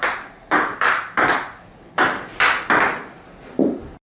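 Table tennis rally: the ball ticking back and forth between the paddles and the tabletop, about nine sharp clicks at an uneven pace, each with a short ring. Near the end comes a softer, duller knock.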